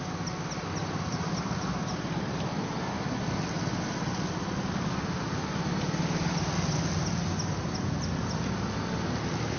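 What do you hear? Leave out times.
Steady low rumble of a running motor-vehicle engine that slowly grows louder, with a few short high chirps over it.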